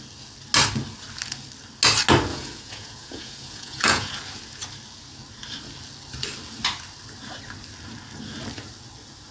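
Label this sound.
fork and pot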